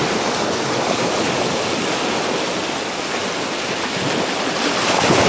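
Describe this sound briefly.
Small waves breaking and washing up a sandy shore.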